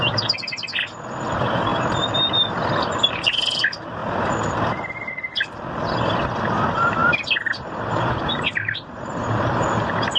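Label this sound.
bird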